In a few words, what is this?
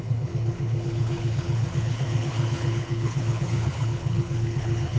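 sea waves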